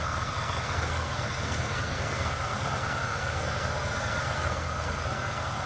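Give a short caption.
A 1972 Chevrolet pickup's engine idling steadily.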